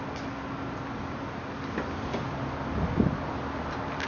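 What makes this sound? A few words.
car door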